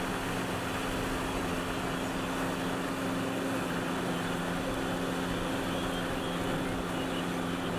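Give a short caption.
Tractor diesel engine running steadily under load as it drives a rear rotavator through wet mud.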